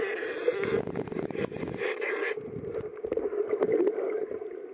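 Underwater sound picked up through a submerged camera: muffled water movement and bubbling with scattered crackling clicks, over a steady low hum.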